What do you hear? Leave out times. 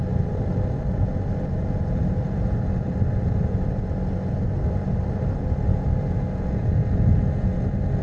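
Honda Monkey's single-cylinder engine running steadily at cruising speed, with a low rumble of road noise under it.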